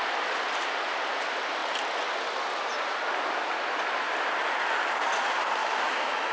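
Steady rushing noise of the river flowing below the bridge mixed with road traffic, swelling briefly about five seconds in as a vehicle passes.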